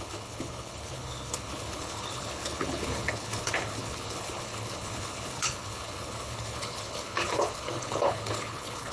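Mutton pieces frying with a steady sizzle in hot oil in a pressure cooker, the ginger-garlic paste just added. A wooden spoon stirs them, knocking and scraping against the pot a few times.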